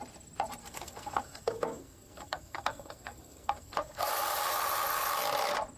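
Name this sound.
cordless ratchet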